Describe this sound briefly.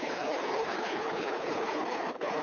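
New York City subway train moving through the station: a loud, steady rumble of steel wheels on the rails.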